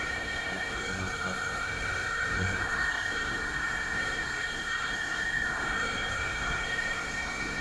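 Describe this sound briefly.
Nine Eagles Solo Pro 270a electric RC helicopter in flight.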